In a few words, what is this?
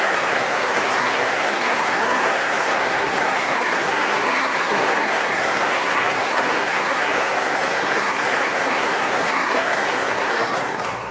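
applause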